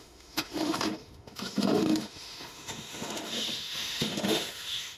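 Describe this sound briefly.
Steel hand trowel scraping and smoothing wet cement mortar in irregular strokes.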